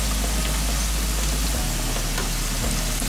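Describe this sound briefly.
Chicken legs roasting on a turning rotisserie spit, sizzling and crackling over a hot roasting tray, with a low steady hum underneath.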